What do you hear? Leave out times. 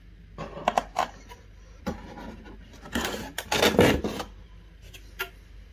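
Cardboard packaging being handled.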